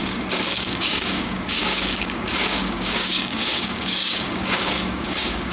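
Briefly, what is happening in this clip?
A spatula scraping and aluminium foil crinkling on a foil-lined baking sheet: a quick run of short scrapes and rustles.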